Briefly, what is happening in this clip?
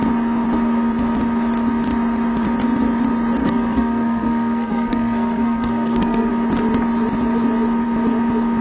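Steady electrical hum made of several fixed pitches.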